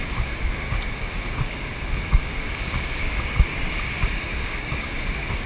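Water lapping and trickling faintly against a drifting kayak's hull, steady, with a few soft knocks every second or two.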